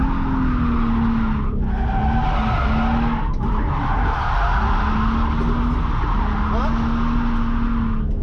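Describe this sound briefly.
Nissan 350Z's V6 engine revving hard from inside the cabin, its pitch rising and falling and cutting back briefly several times as the throttle lifts, while the tyres squeal through a drift.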